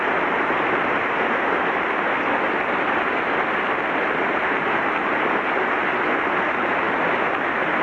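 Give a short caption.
A large audience applauding: a dense, even clatter of many hands clapping that holds steady at one level.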